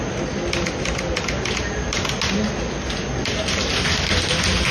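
Computer keyboard keys being tapped in irregular clicks, over a steady background hum.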